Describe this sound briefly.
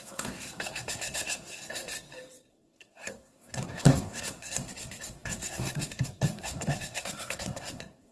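Wire balloon whisk beating soft butter by hand in a stainless steel mixing bowl: rapid, rhythmic scraping and clinking of the wires against the metal bowl, with brief pauses now and then. This is the first stage of creaming, beating the butter to soften it.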